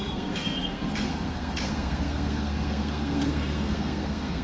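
Heavy diesel construction machinery, the excavator and concrete mixer trucks, running with a steady low rumble, broken by a few short sharp clicks.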